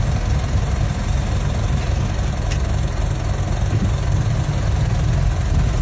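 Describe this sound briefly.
Diesel engine of heavy construction machinery running steadily, with a couple of short metallic knocks.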